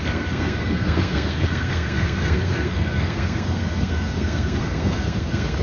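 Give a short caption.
Freight cars rolling past on the rails, wheels clicking over the rail joints in a steady run, with a thin, high, steady squeal from the wheels.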